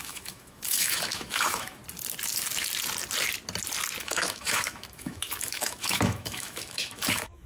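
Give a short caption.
Slime being squished, stretched and kneaded by hand, making crackly, crunching and popping sounds in uneven bursts with short quieter gaps between.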